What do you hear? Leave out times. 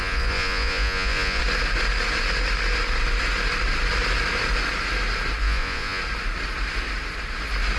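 Motorcycle riding heard from a helmet-top camera: a heavy, fluctuating wind rumble on the microphone over the steady drone of the bike's engine and tyres on the road.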